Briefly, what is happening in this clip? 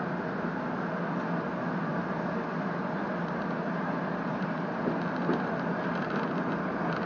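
Electric train running on the Hakone Tozan Railway line, heard from inside the car: a steady rumble of wheels on rail.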